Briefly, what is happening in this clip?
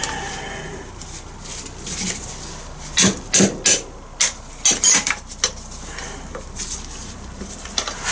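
Irregular metallic clinks, taps and knocks as tools and rusty classic Mini rear suspension parts are worked by hand.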